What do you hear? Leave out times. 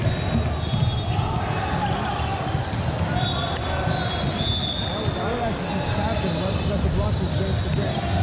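Echoing din of a large gym during volleyball play: many voices talking and calling at once, with repeated short, high sneaker squeaks on the hardwood court and thuds of the ball being struck and bouncing.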